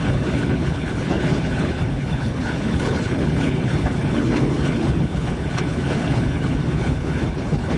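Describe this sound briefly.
A train running slowly along the track with a steady low rumble.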